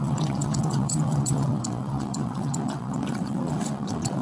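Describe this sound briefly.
Small dogs chewing and licking soft chicken from a hand: faint, quick, wet chewing clicks over a steady low hum.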